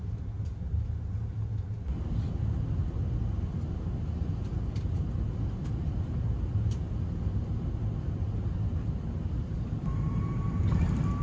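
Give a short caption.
Airbus A330-300 jet engines heard from inside the cabin during takeoff.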